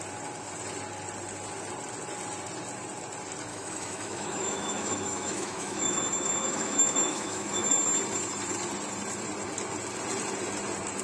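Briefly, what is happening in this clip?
Automatic vertical sachet-packing machine running, forming, filling and sealing a continuous strip of pouches.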